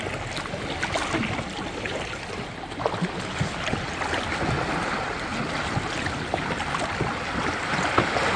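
Water sloshing and splashing around a kayak as it is paddled, with small drips and splashes from the paddle blade scattered through an even wash of water sound.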